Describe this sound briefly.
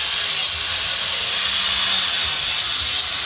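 Handheld electric angle grinder grinding the edges of steel knife blades.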